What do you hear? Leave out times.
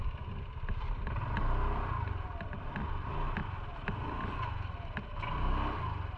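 Motorcycle running on the road with uneven wind rumble on the microphone and scattered small knocks and rattles.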